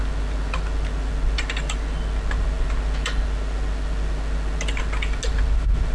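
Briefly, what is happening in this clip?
Computer keyboard keystrokes, tapped singly and in short clusters of a few keys at a time as text is typed, over a faint low hum.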